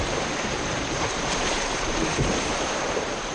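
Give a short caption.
Rushing water of a shallow rocky river rapid around a kayak, with paddle splashes and wind buffeting the microphone.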